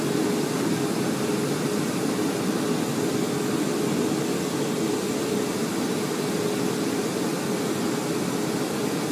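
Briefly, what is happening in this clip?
Boeing 757-200 cabin noise beside the wing: the Pratt & Whitney PW2037 turbofans' steady low roar with a held hum on top, running at approach thrust during the descent to landing.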